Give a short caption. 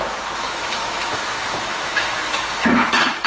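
Wooden spatula knocking and scraping against a metal cooking pan while stirring.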